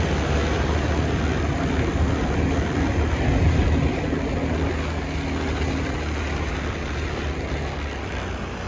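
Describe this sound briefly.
Scooter engine and road noise in city traffic, with a steady low hum.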